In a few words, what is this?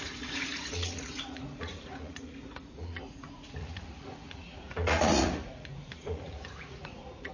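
water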